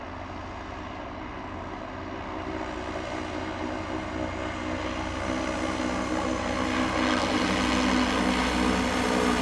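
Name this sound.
airship engine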